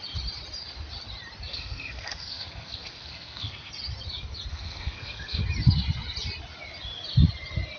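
Small birds chirping and singing in many short calls over a steady outdoor background. A low rumbling on the microphone grows louder in the last few seconds.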